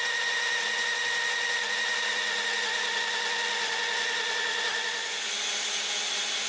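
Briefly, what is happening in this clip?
Cordless drill running steadily under load, spinning an old gearless distributor to drive the engine's oil pump and prime the oil system before first start, as oil pressure builds.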